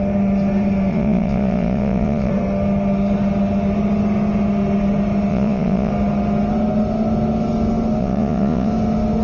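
FPV quadcopter's four brushless motors and propellers (Rcinpower GTS-V2 1860KV on an iFlight Titan XL5 frame) running in flight with a steady droning hum that holds one pitch, mixed with wind rushing over the onboard microphone.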